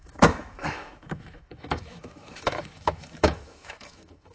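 A MINI Cooper's hard plastic interior trim panel being pulled and pried off its clips by hand: about half a dozen sharp plastic clicks, snaps and knocks, the loudest about half a second in.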